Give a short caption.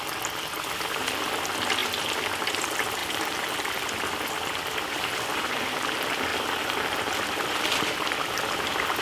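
Floured chicken pieces frying in hot oil in a frying pan: a steady sizzle with scattered small crackles.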